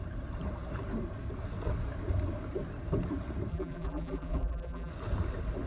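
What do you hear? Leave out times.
Wind and water noise from a small boat under way: a steady low rumble with irregular low thumps.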